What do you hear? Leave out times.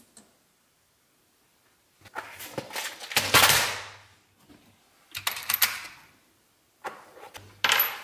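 Steel lathe chuck parts handled by hand: a thin metal rod worked in the chuck's holes and small steel bolts clinking and scraping in several short bursts.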